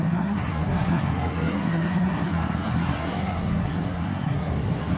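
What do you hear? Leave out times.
Chinook helicopter's engines and rotors running with a steady, even low drone that holds its pitch throughout.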